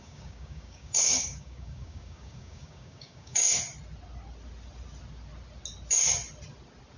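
A woman saying the phonics sound /t/ three times, each a short breathy burst, about two and a half seconds apart.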